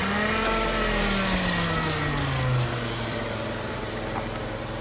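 A car engine running close by, its note dropping in pitch over the first three seconds, then holding steady as it slowly fades.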